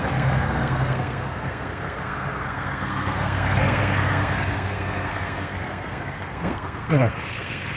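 A steady low hum of distant engines and machinery, swelling slightly about three and a half seconds in.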